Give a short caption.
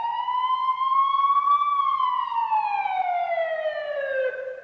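Emergency-vehicle siren in a slow wail.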